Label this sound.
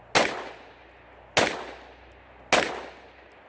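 pistol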